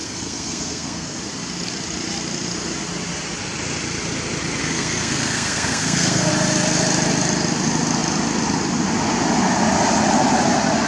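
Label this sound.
engine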